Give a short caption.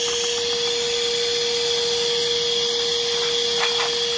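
Ridgid 18V cordless 9-gallon NXT wet/dry shop vac running steadily, a constant motor whine with a fixed pitch, with a few light clicks.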